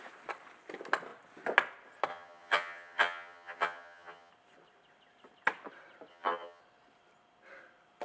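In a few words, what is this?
wooden poles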